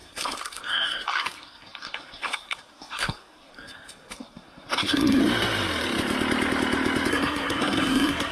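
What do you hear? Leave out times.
A few light snaps and clicks.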